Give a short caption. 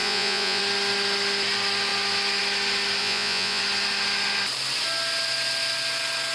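DN Solutions DNM 5700L CNC mill cutting aluminum soft jaws with an end mill: a steady cutting whine over a constant hiss of coolant spray.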